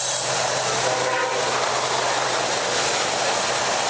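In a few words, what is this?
freight train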